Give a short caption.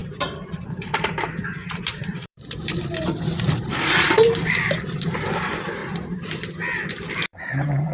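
Dry twigs crackling and snapping in a wood fire burning under a cooking pot on a mud stove, with scattered sharp clicks. Birds call in the background.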